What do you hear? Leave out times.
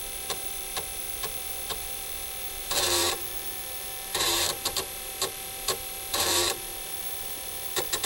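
Mechanical clicks and three short buzzing runs over a steady electrical hum, like the sounds of old computer hardware or a printer at work.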